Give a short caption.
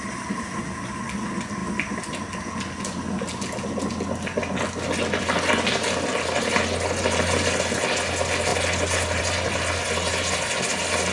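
Chocolate liquid boiling around a red-hot metal ball sunk in a glass jar.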